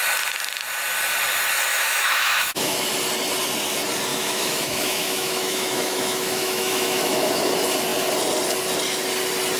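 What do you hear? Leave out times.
Vacuum cleaner running, its crevice nozzle sucking dust off the dismantled motor housing and parts. The steady rush of air carries a faint whistle whose pitch drops sharply a few times as the nozzle is moved.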